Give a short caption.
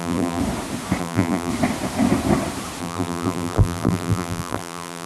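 Thameslink Class 700 electric multiple unit pulling away, its wheels clicking and clunking over rail joints and points as it recedes. The sound thins out.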